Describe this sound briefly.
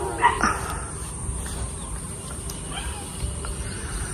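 A dog whining faintly in short, wavering cries.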